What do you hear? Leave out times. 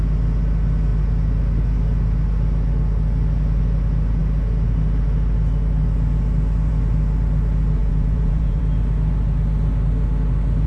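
Steady low ship's engine drone, even in level throughout, with faint steady tones riding above the rumble.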